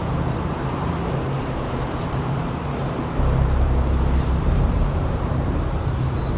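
Wind rumbling on the microphone, with a stronger gust about three and a half seconds in.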